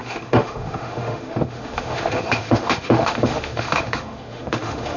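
Metal spoon beating thick gram-flour (besan) batter in a bowl: a wet stirring scrape with irregular clacks of the spoon against the bowl, about two a second.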